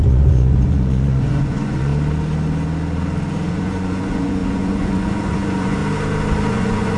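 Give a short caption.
Isuzu KB300's 3.0 turbo-diesel engine and stock exhaust under way, heard from underneath the truck.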